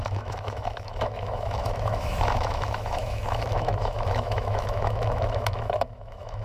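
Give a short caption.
Mountain bike riding fast over a dirt forest singletrack, heard through a handlebar-mounted camera: a steady rumble of tyres on the trail with rattling and knocks from the bike over bumps.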